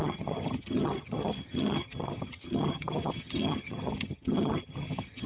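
Cylindrical stone roller of an ammikkal grinding stone rolled back and forth over the flat stone slab, crushing dry ingredients into powder. It makes a rough grating scrape, about two strokes a second.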